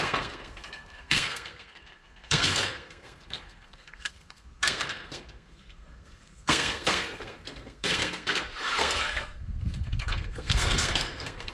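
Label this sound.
grinder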